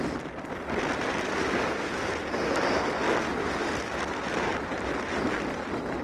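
Wind buffeting the microphone, mixed with the hiss of skis sliding and scraping through snow on a fast downhill run.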